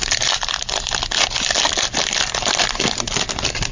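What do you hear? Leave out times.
Foil wrapper of a Topps Stadium Club Chrome trading-card pack crinkling and tearing as it is ripped open by hand, a dense run of sharp crackles.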